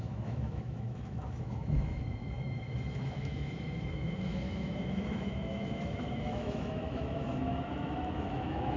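Keikyu electric train heard from inside the car while running: a steady rumble of wheels on rails, with a single knock about one and a half seconds in. High whines sound over it, and one rises in pitch through the second half.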